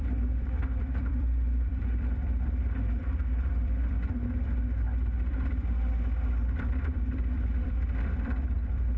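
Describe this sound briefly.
Takeuchi TL26 compact track loader's diesel engine running steadily under load while the machine scrapes and spreads dirt, heard from inside the operator's cab.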